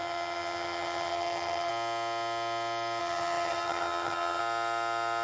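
Vacuum sealer's pump motor running with a steady hum as it sucks the air out of a plastic bag.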